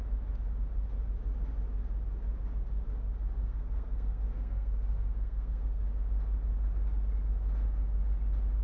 Kennecraig to Port Ellen ferry to Islay ... in motion ... lavalier mics clipped to sandwich box ...